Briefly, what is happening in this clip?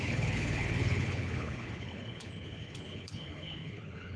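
An air pistol being unwrapped from its plastic bag and handled.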